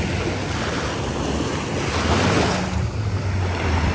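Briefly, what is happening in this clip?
Small lake waves lapping in the shallows, with wind buffeting the microphone as a steady low rumble.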